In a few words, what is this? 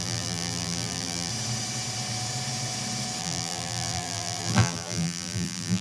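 drill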